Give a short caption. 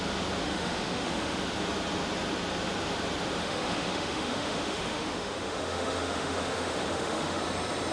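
Starrag STC 800 five-axis machining center milling an aluminium impeller: steady machine noise.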